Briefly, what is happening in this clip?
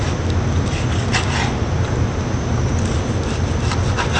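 A knife knocking on a cutting board a handful of times at uneven intervals as pork is cut into small cubes, over a steady low hum.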